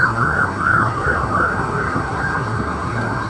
Contención Island Day 78 outer north - Walking to the sounds of Contención Island Day 78 Tuesday March 23rd
The Poplars Roseworth Crescent The Drive Church Road
Alarm train siren car plane saw
I feel pressed
to the back of the churchyard
Tumbled headstones
graves grown with inadvertent pollards
air of half-managed neglect
Blackbird drops from bush to grass
crow takes a beak of straw
dunnock sings
England, United Kingdom, 23 March 2021, 09:15